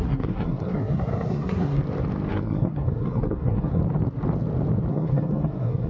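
Heavy wind buffeting a microphone at riding speed over a motorcycle engine running steadily.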